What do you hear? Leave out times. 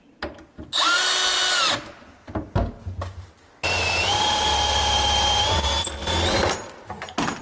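Cordless drill boring handle holes through a wooden cabinet door.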